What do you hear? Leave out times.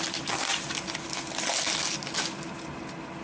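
A cardboard tarot-deck tuck box being turned and handled.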